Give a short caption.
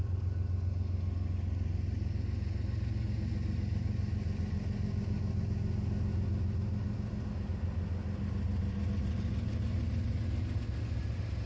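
Union Pacific diesel locomotives running under load as a stopped train gets moving again, with a steady low engine drone.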